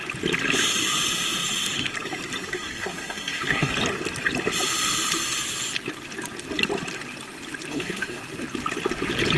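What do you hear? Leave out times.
Scuba diver breathing through a regulator underwater.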